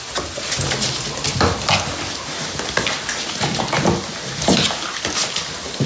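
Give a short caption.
Puppies scrabbling in and tugging at a cardboard box: cardboard rustling, scraping and crumpling, mixed with irregular clicks and scuffs of paws and claws on the floor.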